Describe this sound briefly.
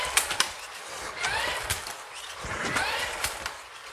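Whipr portable ski erg worked with double-pole pulls.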